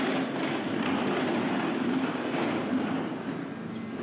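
New York City subway train standing at the platform with its doors open: the steady running noise of the car's equipment, with a few clattering knocks in the first second.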